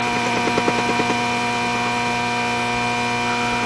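Steady electrical hum made of several fixed tones, with a faint rapid ticking in the first second and a half.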